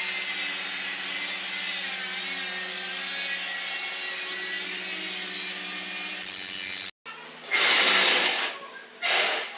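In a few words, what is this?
power tool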